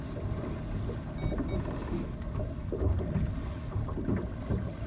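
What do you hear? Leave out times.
Wind buffeting the microphone out on the water: an uneven low rumble in gusts, with a faint steady hum underneath.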